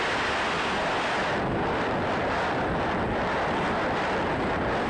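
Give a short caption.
Freefall wind rushing over a skydiver's camera microphone: a loud, steady roar with a few brief surges of hiss.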